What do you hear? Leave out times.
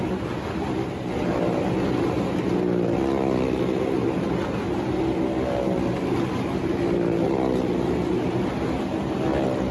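Cars and motorcycles riding laps around the vertical wooden wall of a well-of-death drum.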